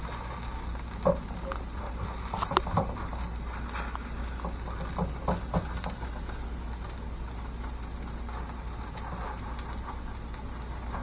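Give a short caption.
Shredded-potato pancake batter frying quietly in a nonstick pan, the batter still runny.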